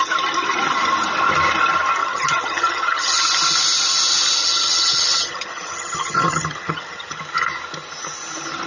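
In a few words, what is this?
scuba bubbles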